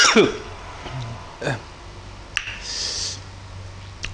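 A short, loud vocal sound from a man as he takes a mouthful, then chewing with a few sharp mouth clicks and smacks and a breathy hiss about three seconds in.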